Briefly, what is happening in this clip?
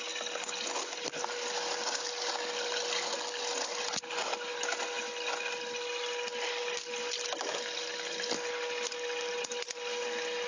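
Steady rush of running water over a steady hum, as from a recirculating deep water culture hydroponic system with its pump running, with scattered clicks and light knocks from plastic tubing and fittings being handled.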